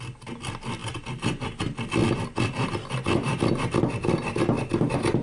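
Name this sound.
hand saw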